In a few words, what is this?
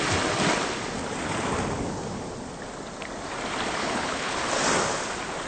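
sea waves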